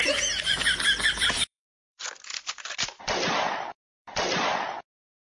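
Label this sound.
voice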